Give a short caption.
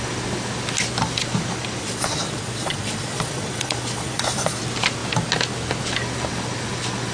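Scattered, irregular light clicks and ticks over a faint steady low hum.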